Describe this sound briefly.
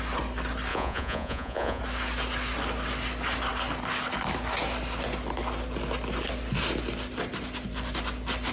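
Cardboard core of a toilet paper roll being crushed, twisted and torn out by hand.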